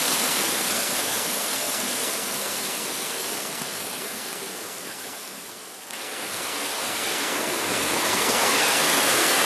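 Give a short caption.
Dry Falls waterfall rushing, heard close up from the path under the falls as a loud, steady hiss of falling water.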